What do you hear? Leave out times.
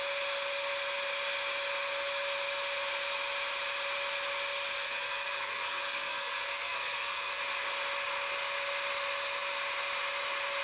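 Steady loud hiss of steam escaping from a narrow-gauge steam locomotive standing in steam, its tone changing abruptly a couple of times.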